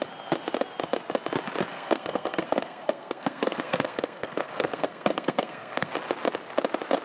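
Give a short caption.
Fireworks going off in a dense, unbroken barrage of rapid pops and crackles.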